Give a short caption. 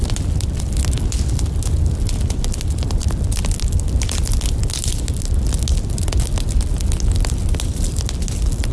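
Crackling wood fire: a constant, irregular run of sharp pops and snaps over a low steady rumble.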